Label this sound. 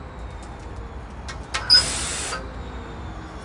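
relief valve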